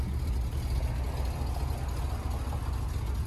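1974 Ford F250 pickup's engine idling with a steady, even low rumble.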